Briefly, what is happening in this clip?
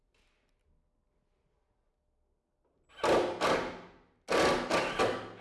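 Cordless impact driver driving fixings to pin a gutter liner in place, in several loud bursts.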